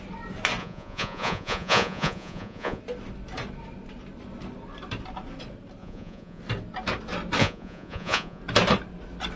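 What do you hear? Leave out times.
Hands working cables and parts in a steel Aerocool Tern Mini PC case: irregular clicks, taps and rubbing of cables against metal.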